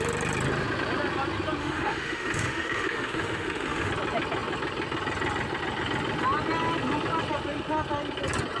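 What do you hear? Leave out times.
Mahindra 275 DI tractor's three-cylinder diesel engine labouring in deep mud, revved hard in four bursts with quieter running in between.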